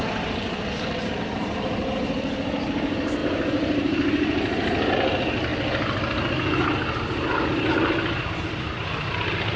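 Antonov An-2 biplane's nine-cylinder radial engine and propeller droning steadily in flight overhead, the pitch drifting up and down slightly as it banks.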